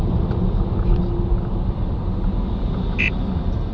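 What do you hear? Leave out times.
Car driving, heard as a steady low road and engine rumble.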